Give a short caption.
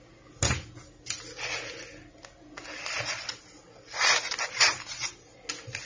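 Handling noise from a thin plastic plant pot being gripped and turned by hand.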